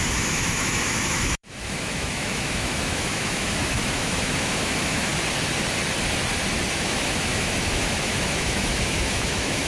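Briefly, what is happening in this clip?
Steady rush of white water from a large waterfall in full flow, pouring down rock terraces.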